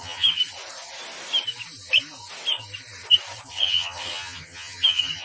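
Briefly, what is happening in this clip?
Birds chirping.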